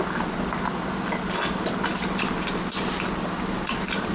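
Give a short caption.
Mouth sounds of someone tasting a lollipop: scattered wet clicks and smacks as the candy is licked and sucked. A faint steady hum sits underneath.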